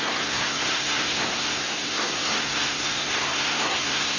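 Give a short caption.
Pet grooming dryer blowing air through its hose onto a wet dog's coat.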